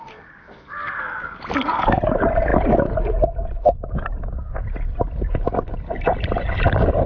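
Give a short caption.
Pool water in an inflatable swimming pool, heard from a microphone held under the surface.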